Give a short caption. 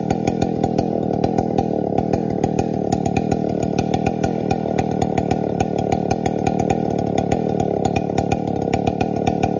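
Chainsaw on a Granberg Alaskan chainsaw mill running continuously at high revs.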